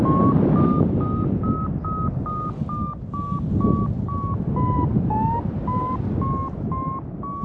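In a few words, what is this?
variometer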